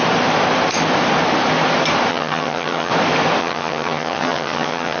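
Steady background hiss with a faint low hum, and a few faint small clicks of metal parts and a trigger pull gauge being handled on a 1911 pistol frame.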